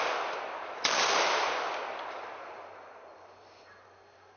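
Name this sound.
pistol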